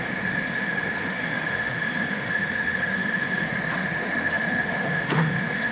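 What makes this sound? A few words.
machine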